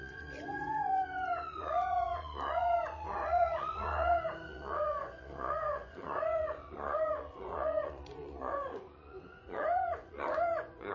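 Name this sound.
puppy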